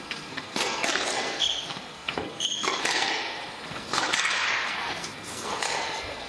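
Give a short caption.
Squash rally.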